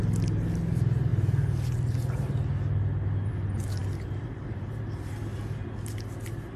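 Steady low hum, slowly fading toward the end, with a few faint clicks.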